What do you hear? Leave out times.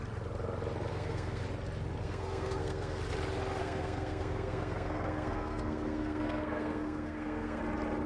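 Boat engine running steadily on the water, a low hum with a few slowly drifting tones, with wind on the microphone.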